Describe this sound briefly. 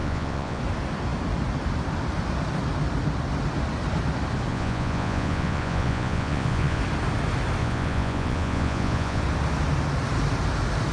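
Freight train of autorack cars rolling past: a steady, unbroken low running noise of the wheels on the rails.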